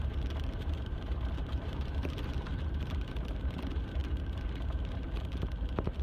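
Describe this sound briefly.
A bus's engine and road noise heard from inside the cabin.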